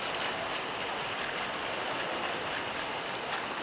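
Steady noisy hubbub of a busy airport terminal concourse: crowd, rolling luggage and air handling blended into an even hiss, with a few faint clicks.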